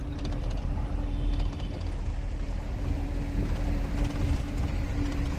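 Truck cab interior while driving at speed: steady engine and road noise with a low rumble and a constant hum.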